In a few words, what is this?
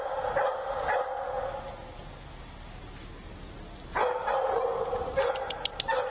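dog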